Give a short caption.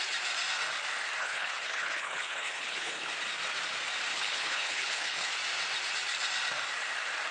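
Plarail E6 Komachi toy train, its motor swapped for a Tamiya Ultra-Dash motor, running steadily round a plastic track.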